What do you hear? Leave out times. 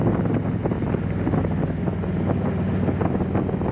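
Harley-Davidson Road Glide Special's V-twin engine running at road speed, with wind rushing over the microphone.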